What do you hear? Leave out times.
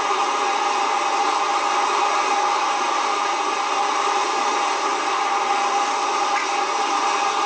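Fast river water rushing and churning into white water, a steady, loud rush that does not change.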